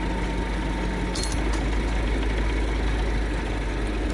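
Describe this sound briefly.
Massey Ferguson 3070 tractor's diesel engine idling steadily at the winch.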